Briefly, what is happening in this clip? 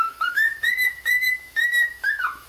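Cockatiel whistling a tune it has been trained on, in three short phrases of clear notes, most of them sliding up in pitch, with brief pauses between the phrases.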